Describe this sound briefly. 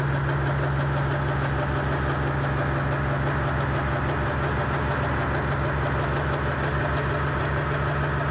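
Diesel engine of a modified pulling tractor idling steadily and loudly through its open vertical exhaust stack, blowing thick dark smoke.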